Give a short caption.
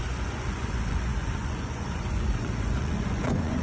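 Ford Transit 2.0-litre four-cylinder diesel idling steadily.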